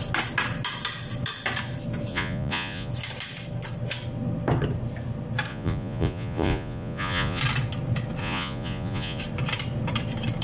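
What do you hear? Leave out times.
Hand tools and small parts clicking and knocking against a monitor's sheet-metal chassis and circuit boards while its power-supply board is being refitted.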